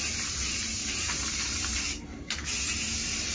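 Aerosol can of spray paint hissing as it is sprayed in a steady stream. The spray stops briefly a little past halfway, then starts again.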